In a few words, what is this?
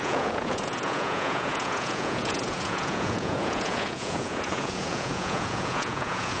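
boat wind noise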